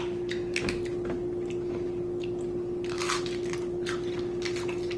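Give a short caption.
Close-miked mealtime eating sounds: chewing and mouth clicks as two people eat bulgogi and lettuce wraps, with spoons and chopsticks tapping on bowls and a metal pan.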